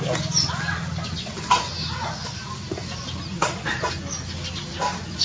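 A chicken flapping its wings and clucking as a young monkey chases it, with a few sharp clicks in between.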